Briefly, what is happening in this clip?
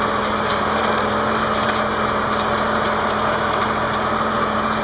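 Tractor diesel engine running steadily under load while pulling a harrow: a constant, even drone with no change in engine speed.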